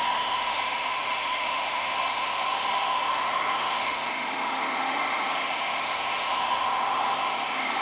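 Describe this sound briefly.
Small handheld hair dryer running steadily, blowing hot air, with a constant motor hum and whine.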